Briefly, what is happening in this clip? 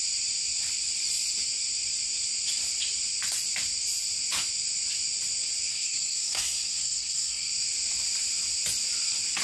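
Steady high-pitched drone of forest insects, with scattered crackles and snaps of footsteps on dry leaf litter and of brushing through undergrowth.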